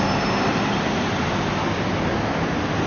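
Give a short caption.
Busy city-street traffic: buses and cars going by, with a steady low engine hum under the noise.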